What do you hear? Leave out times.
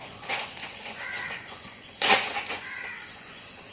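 A plastic sack rustling and crinkling in several bursts as kittens pounce on it and tug at it.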